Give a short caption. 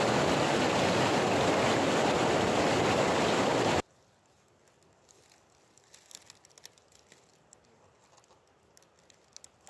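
Fast-flowing, muddy river rushing over rocks.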